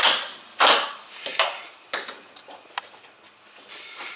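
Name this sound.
footsteps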